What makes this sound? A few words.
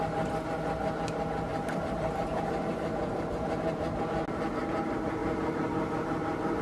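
machinery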